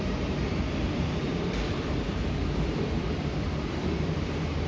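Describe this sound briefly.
Electric commuter train running past a platform in an underground station.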